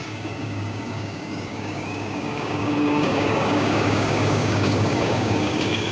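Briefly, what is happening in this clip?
Diesel passenger train passing close by.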